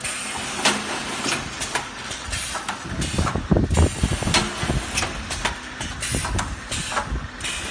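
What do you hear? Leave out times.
Automatic brick force wire mesh welding machine running: its pneumatically driven welding heads clack again and again over a steady hum.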